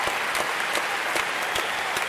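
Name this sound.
applause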